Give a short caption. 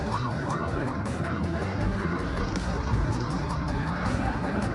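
Many motorcycle engines running together as a parade of bikes rides past.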